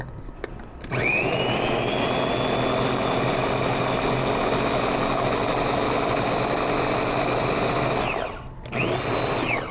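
Small Ninja food chopper's motor pureeing blueberries. It spins up with a rising whine about a second in, runs steadily for about seven seconds, then winds down. A second short pulse follows near the end.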